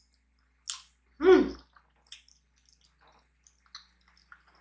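Spicy ramen noodles slurped in, then chewed with small wet mouth clicks and smacks. About one and a half seconds in there is one brief, loud vocal sound from the eater.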